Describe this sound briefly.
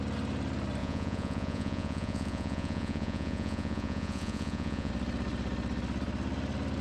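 Small two-cylinder Pasquali 425 tractor engine running steadily.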